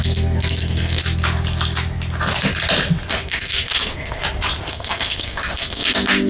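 Foil wrapper of a Pokémon Trading Card Game booster pack being crinkled and torn open by hand, making a dense run of irregular sharp crackles.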